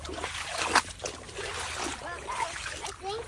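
Footsteps splashing through shallow creek water, with one sharp splash about a second in. In the second half a young child's voice rises and falls over the water.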